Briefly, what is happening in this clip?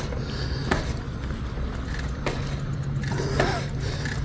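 Bicycle in motion: a steady low rumble.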